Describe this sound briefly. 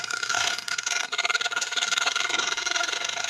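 Motorcycle engine running with a plastic toy horn fitted into the silencer outlet. The exhaust blows through the horn and gives a steady honking tone that sounds on and off several times over the rapid popping of the exhaust.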